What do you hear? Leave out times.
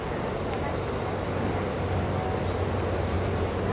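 Crickets chirping steadily at a high pitch.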